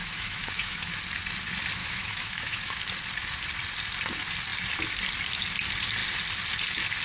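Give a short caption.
Flour-dusted sardines frying in shallow oil in a pan: a steady sizzle full of fine crackles, with a few louder clicks.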